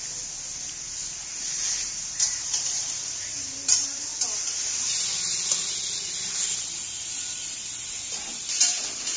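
A thick greens-and-fish mixture sizzling in a metal wok while a long metal spatula stirs and scrapes it. A few sharp clinks of the spatula against the pan come about 2.2 and 3.5 seconds in and again near the end.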